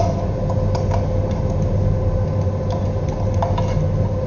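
Light plastic clicks and ticks from hands handling an electric bike's wiring harness and its plug connectors, the sharpest click just after the start, over a steady hum.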